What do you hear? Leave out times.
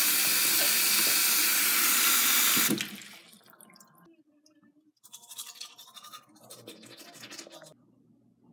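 Bathroom-sink faucet running at full flow, a steady hiss of water pouring into the basin and splashing into a small metal cup under the spout.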